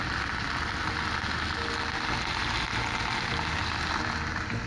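Sliced courgette and onion sizzling in a hot frying pan: a steady hiss dotted with sharp crackles.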